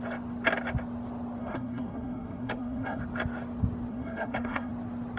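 Irregular light clicks and scrapes of an oil tank filler cap being turned by hand, not catching its thread, over a steady low hum.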